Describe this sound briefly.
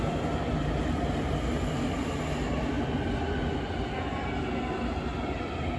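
Beijing Subway Line 6 train slowing into the station: a steady rumble of the cars rolling past, with several motor whines that fall in pitch as it brakes. The whole sound grows gradually quieter.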